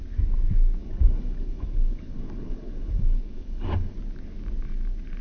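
Muffled underwater rumble of shallow-water surge moving around a waterproof camera housing, with scattered faint ticks and one sharper knock about three and a half seconds in.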